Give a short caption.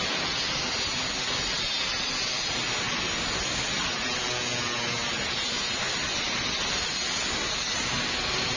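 Angle grinder grinding the edge of a rusty steel plate: a steady, harsh grinding noise with the motor's whine underneath, unbroken throughout.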